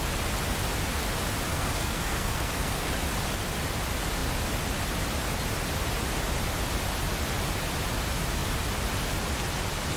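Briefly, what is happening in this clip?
Steady, dense hiss of heavy rain falling, with no thunder.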